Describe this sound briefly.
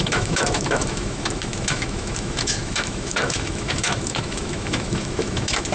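Scattered heavy raindrops striking hard surfaces in irregular sharp taps, over a steady low rumble.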